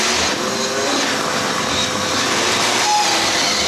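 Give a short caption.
Live experimental noise performance: a continuous, dense wash of noise with a steady held tone underneath and many wavering, sliding tones over it.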